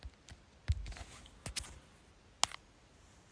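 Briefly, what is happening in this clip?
Handling sounds of a phone being held and tapped: scattered faint sharp clicks and taps.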